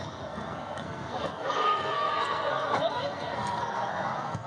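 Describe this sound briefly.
A basketball being dribbled and bouncing on a hardwood gym floor during a game, under continual voices and shouts from spectators and players. The sound echoes around a large gymnasium.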